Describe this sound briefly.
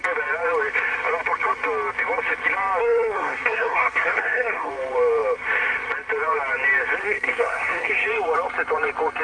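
A distant station's voice received on lower sideband through a President Lincoln II+ CB radio's speaker: thin, telephone-like speech over a steady low hum.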